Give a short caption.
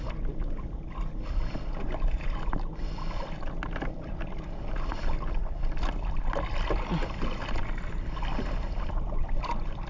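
Sea water sloshing and splashing against the hull and outrigger float of a small outrigger boat, with a steady rush of water and wind and scattered light knocks.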